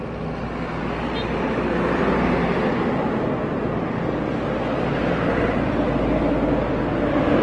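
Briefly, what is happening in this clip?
Airbus A320-214's CFM56 jet engines running at taxi power as the airliner turns onto the runway.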